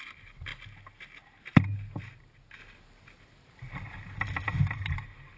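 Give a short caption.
Knocks, clicks and rattles of a hang glider's aluminium frame being handled on the ground, carried through to a camera mounted on the glider, with patches of low rumble.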